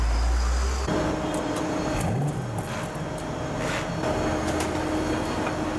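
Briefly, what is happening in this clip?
City street traffic: cars and trucks running and passing.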